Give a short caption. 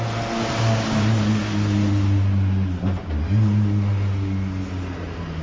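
Rallycross car's engine running at steady high revs during wet-surface start practice, its pitch shifting in small steps.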